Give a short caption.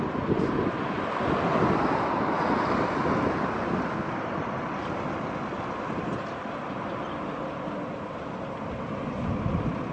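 Double-decker buses driving past at close range, engines running as they pass and pull through a junction, with road and traffic noise.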